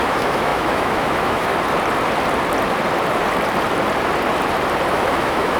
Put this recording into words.
river, Stream sound, Zoom H2n MS+XY